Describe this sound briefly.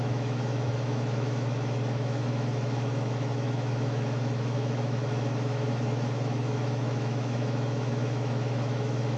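Steady motor hum and airy hiss of a kitchen range-hood fan running over the stove, unchanging throughout.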